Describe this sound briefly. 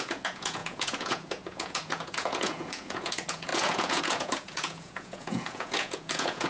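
Anti-static plastic bag crinkling and crackling as a graphics card is slid out of it by hand.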